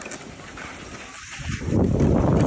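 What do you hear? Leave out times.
Wind buffeting the microphone and the hiss and scrape of a board sliding over packed snow while riding downhill, in uneven surges.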